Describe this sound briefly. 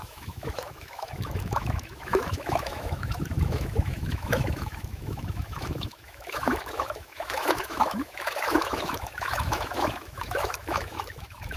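Small waves lapping and splashing irregularly against shore rocks, with a steady low wind rumble on the microphone.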